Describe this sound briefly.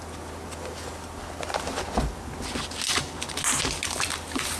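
Metal tweezers clicking and tapping as paper stickers are peeled off a sticker sheet and pressed down on a page, with short paper rustles and peeling sounds, in irregular clusters.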